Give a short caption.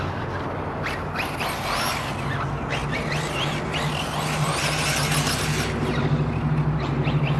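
Kyosho MP9e electric 1/8-scale off-road buggy running laps on a dirt track.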